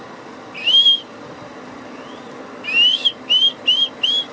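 A person whistling: one longer rising whistle about a second in, then a quick run of five short rising whistles.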